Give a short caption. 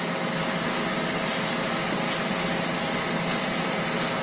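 Steady fan hum of a Ninja Foodi XL grill preheating.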